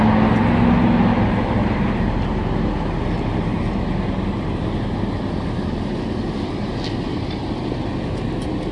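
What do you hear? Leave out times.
Road traffic noise, a steady rush of passing vehicles.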